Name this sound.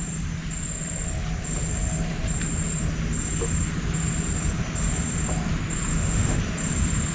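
insect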